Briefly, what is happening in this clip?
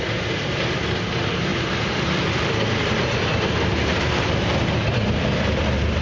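Engine of a six-wheel Jiger ATV running steadily as it drives.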